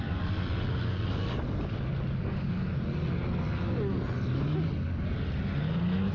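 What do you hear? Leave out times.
Engines of several old cars racing on a dirt track, running hard with repeated rises in pitch as drivers accelerate, over a rough rumble of the pack.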